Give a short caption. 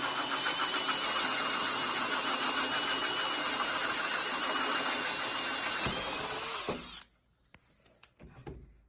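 Cordless drill driving a Bosch carbon-arbored hole saw through a wooden board: a steady motor tone over the noise of the cut.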